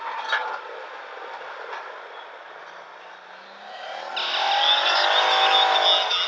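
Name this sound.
ATV engine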